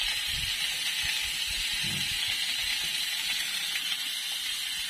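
Steady sizzling hiss of whole fish grilling on a flat pan over a portable butane gas stove.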